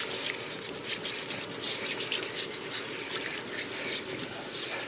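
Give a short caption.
Water trickling and dripping.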